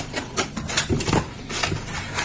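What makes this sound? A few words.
plastic bag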